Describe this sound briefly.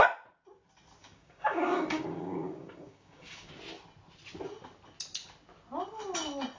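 Puppy yelping, barking and whining in short bursts.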